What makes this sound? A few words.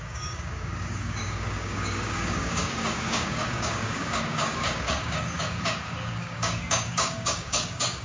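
wire brush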